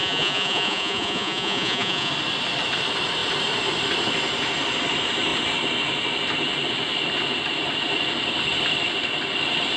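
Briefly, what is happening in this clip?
Large belt-driven band sawmill running continuously and cutting logs fed on a carriage: steady loud machinery noise with a constant high whine from the blade, over the clatter of the drive and the old engine that powers it.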